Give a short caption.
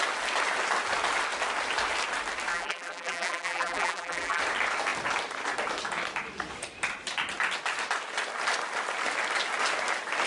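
Audience applauding: many hands clapping together in a dense, sustained patter.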